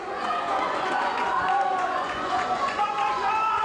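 Spectators shouting and cheering, several raised, high voices overlapping.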